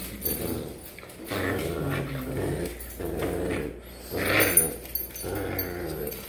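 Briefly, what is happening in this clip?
Pit bull puppies growling in play as they tug at a rope toy, in repeated short bouts.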